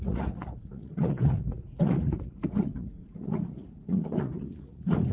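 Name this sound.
wave slap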